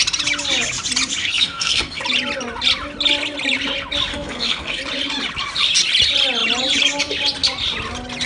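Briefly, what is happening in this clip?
A flock of budgerigars chattering without a break, a dense mix of quick chirps, warbles and squawks.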